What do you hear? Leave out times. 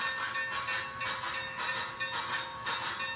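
Steam chuffing and wheel clatter from an MTH O-gauge Union Pacific Big Boy model locomotive's Proto-Sound 3.0 sound system: a fast, even chuff over the clicking of wheels on the track.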